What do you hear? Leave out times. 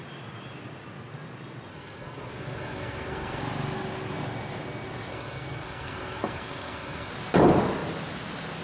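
A pickup truck's hood slammed shut.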